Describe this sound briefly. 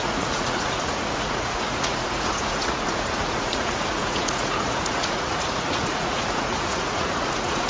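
Steady rain: an even hiss of falling rain with scattered small drop ticks.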